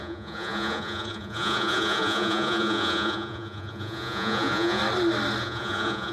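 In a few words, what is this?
truck engine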